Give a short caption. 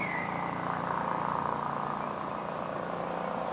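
Eurocopter EC135 twin-turbine helicopter flying overhead.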